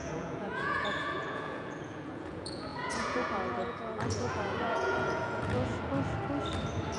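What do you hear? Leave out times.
Basketball bouncing on a hardwood court, with sharp impacts that echo around a large sports hall, mixed with players' and spectators' voices.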